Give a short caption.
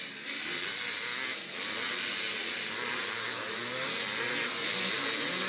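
Several classic motocross motorcycles racing past, their two-stroke engines revving, the pitch rising and falling as riders accelerate and change gear, with more than one engine heard at once.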